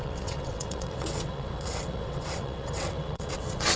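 Kitchen knife slicing through rolled-up spinach leaves against a wooden cutting board: faint, irregular cutting strokes, the loudest about three and a half seconds in.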